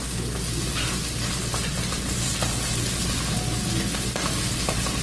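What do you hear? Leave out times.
Salmon nuggets sizzling as they fry in a pan with a little bacon grease and cooking spray: a steady hiss with a few faint pops.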